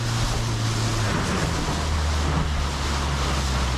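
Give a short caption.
Small fishing boat under way: its outboard motor runs steadily under a wide rush of wind and water.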